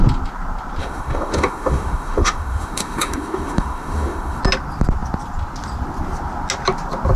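Irregular light clicks and taps of hand tools and bike linkage parts being handled, with a dull thump right at the start and two sharp clicks close together about five seconds in.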